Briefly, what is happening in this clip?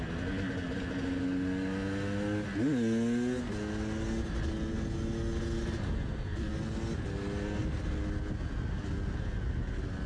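Sherco 300 two-stroke supermoto engine under way at speed.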